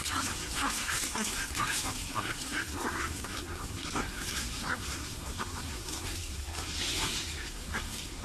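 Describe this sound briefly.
A flock of domestic ducks quacking, with many short calls overlapping.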